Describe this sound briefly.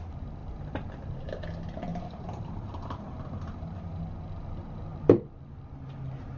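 Clinks and knocks of dishes and a glass being handled on a kitchen counter, over a steady low hum.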